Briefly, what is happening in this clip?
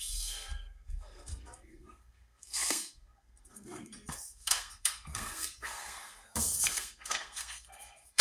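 A pen scratching across paper in short strokes while writing.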